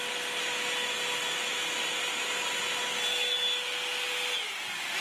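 Revlon One-Step Hair Dryer & Volumizer hot-air brush running: a loud, steady rush of air with a motor whine. It is switched off about four and a half seconds in, and the whine falls as the fan winds down.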